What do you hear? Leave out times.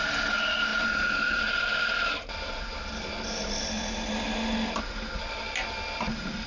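Drill press running while a small twist drill cuts into a steel block held in a machine vise, a steady whine with a low hum.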